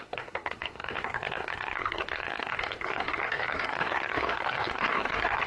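A crowd clapping: a few scattered claps at first, swelling into full, dense applause from about a second in.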